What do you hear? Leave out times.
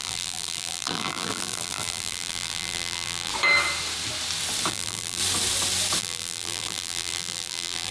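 Diced onion and cooked potato cubes frying in oil in a non-stick pan, a steady sizzle, with louder scrapes and knocks now and then as the pan is shaken and the food stirred with a silicone spatula.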